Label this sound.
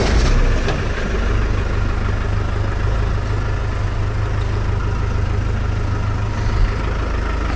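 car engine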